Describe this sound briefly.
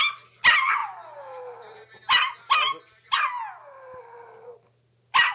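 Small dog barking in quick clusters, about nine barks, several of them drawn out into long howls that fall in pitch.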